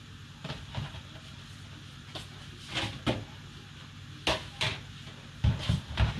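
Knife and fork knocking and scraping on a plastic cutting board while cutting cooked meat: a string of irregular taps and clicks, with the heaviest thuds about five and a half seconds in.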